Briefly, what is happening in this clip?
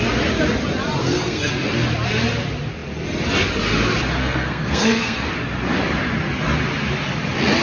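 Dirt bike engines revving on a motocross track, their pitch climbing and dropping again and again.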